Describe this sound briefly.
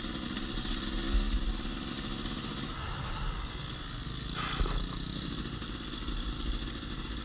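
Yamaha YZ250X two-stroke dirt bike engine being ridden, revving up again and again in rising sweeps as the throttle is opened along a trail, between steadier stretches.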